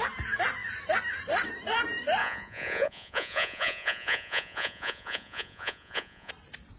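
A person laughing in a string of short, falling-pitched laughs, then a fast run of short breathy laughs, about five a second, from about three seconds in.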